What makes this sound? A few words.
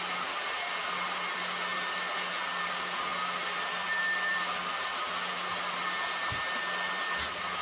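cutting torch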